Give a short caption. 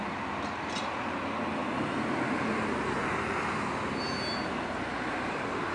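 Diesel engine of a Lännen 8600C backhoe loader running under hydraulic load as the backhoe digs and lifts its bucket.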